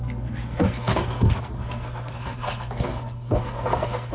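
Large rolled paper posters being unrolled and handled: quiet crackling of the stiff sheets, with three soft knocks about half a second in, half a second later and near the end.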